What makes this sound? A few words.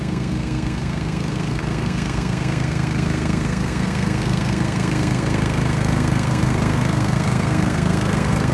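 riding mower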